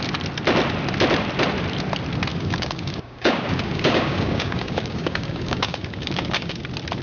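Loud, dense crackling and popping noise that drops out for a moment about three seconds in, then goes on as before.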